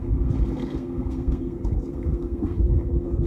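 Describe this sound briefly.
Breeze buffeting the microphone and small wind-driven ripples lapping at the shore, with a steady low hum underneath.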